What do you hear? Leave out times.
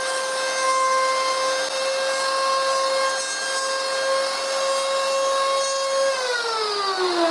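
Plunge router running with a steady high whine, its bit cutting wood as the guide bushing is slid around the jig's hole to mill a round wooden tenon.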